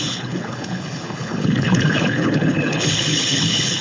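Scuba diver breathing through a regulator underwater: a hissing inhale, then a burble of exhaled bubbles, then another hissing inhale about three seconds in.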